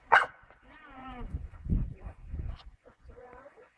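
A bull terrier vocalizing while it bounces on a trampoline: a sharp bark just after the start, then wavering whines, with low thuds from the trampoline mat in the middle.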